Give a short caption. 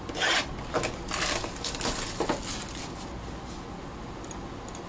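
Cellophane shrink wrap being torn and peeled off a trading-card hobby box.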